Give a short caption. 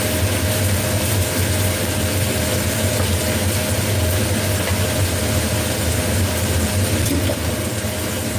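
Chinese cabbage and glass noodles sizzling in a wok, stirred with a wooden spatula, with a few sharp knocks against the pan. Under it runs the steady hum of a kitchen range hood fan.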